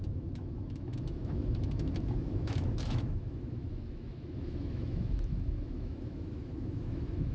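Car cabin in heavy rain: the steady low rumble of tyres and engine on a wet road, with raindrops ticking on the glass at the start and a brief hiss about two and a half seconds in.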